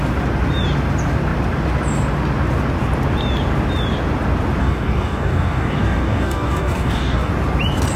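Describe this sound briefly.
Steady low rumble of city traffic, with short high bird chips several times.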